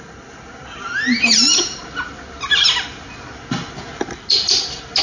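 Newborn baby monkey squealing as it is rubbed dry in a towel: one high rising-and-falling squeal about one and a half seconds in, another about a second later, then several short sharp squeaks near the end.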